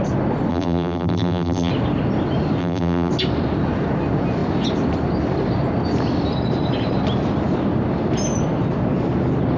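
Songbirds chirping here and there over a steady low rumble of distant city noise. One short, sharp sound about a third of the way in stands out, much louder than the rest.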